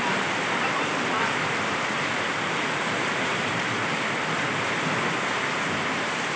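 Heavy southwest-monsoon (habagat) rain pouring down in a steady, even hiss.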